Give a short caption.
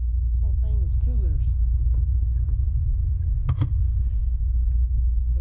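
A steady low rumble throughout.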